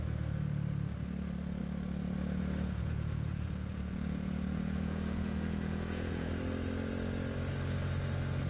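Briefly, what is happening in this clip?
KTM Duke 390's single-cylinder engine through an Akrapovic Racing Line exhaust, heard from the rider's seat while riding. Its note rises and falls with the throttle.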